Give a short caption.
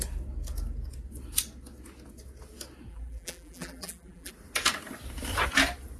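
Scattered sharp clicks and crackles of a plastic laptop keyboard and top case being pressed and handled.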